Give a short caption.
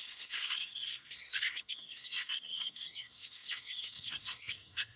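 Bird-lure recording of a noisy flock: sooty-headed bulbuls (kutilang) and small songbirds calling together in a dense chatter of rapid, high, arched chirps.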